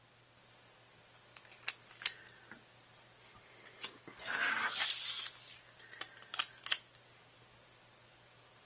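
Paper being handled: a few light clicks and taps of fingers on a planner page, and about a second of paper rustling and sliding near the middle as the page is moved across the cutting mat.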